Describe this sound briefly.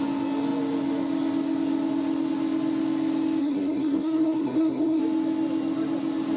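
Boeing 777-200 jet engines running with a steady, loud whine over a broad hiss.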